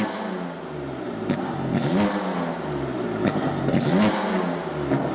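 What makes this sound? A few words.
car exhaust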